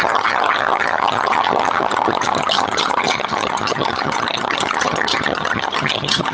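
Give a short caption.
Crowd applauding as the memorial plaque is unveiled.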